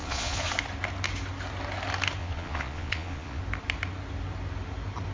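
Homemade cardboard RC truck driving and turning on a tile floor: its small electric drive motor gives a steady low hum, with scattered light clicks and rattles from the wheels and plastic parts.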